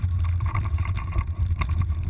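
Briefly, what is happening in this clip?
Steady low rumble of wind and movement buffeting a moving camera's microphone.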